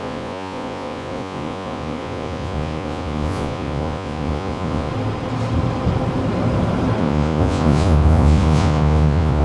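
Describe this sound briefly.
Tram running on its rails.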